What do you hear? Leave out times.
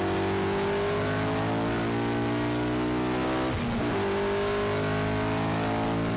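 Inside the cabin of a 2007 Honda Civic Si race car at racing speed. The four-cylinder engine revs up hard through the gears with two quick upshifts.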